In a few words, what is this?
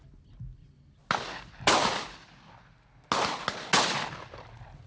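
shotgun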